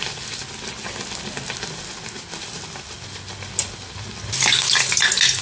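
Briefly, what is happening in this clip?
Medu vada batter sizzling steadily in hot oil, held down in a metal tea strainer dipped into the oil of a kadai.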